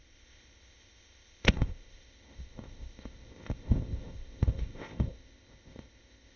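A sharp knock about one and a half seconds in, then a run of irregular softer thumps and rustles for about three seconds, over a steady low electrical hum.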